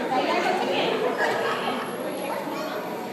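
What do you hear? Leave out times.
Indistinct chatter of many adults and small children in a large indoor hall, with no single voice standing out.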